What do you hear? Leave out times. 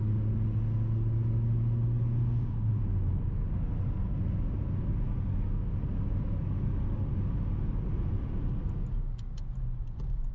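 Cabin sound of a Mk4 VW Golf GTI's turbocharged 1.8-litre four-cylinder engine and exhaust while driving. It holds a steady cruise.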